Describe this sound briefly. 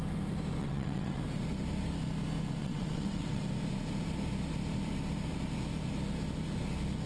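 Diamond DA20 light aircraft's piston engine and propeller running at a steady cruise, heard inside the cockpit as a loud, even drone.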